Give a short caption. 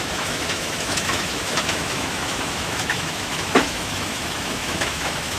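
Heavy hail falling with rain: a steady dense hiss, broken throughout by frequent sharp knocks of individual hailstones striking the ground and wet paving.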